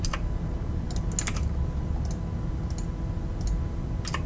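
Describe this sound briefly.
Computer mouse and keyboard clicks: about a dozen short, sharp taps at uneven intervals.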